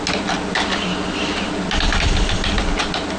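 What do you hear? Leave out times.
Keys typed on a computer keyboard in irregular runs of quick taps with short pauses between them.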